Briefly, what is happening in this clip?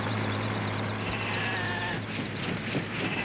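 Bell 47 helicopter's engine and rotor running steadily.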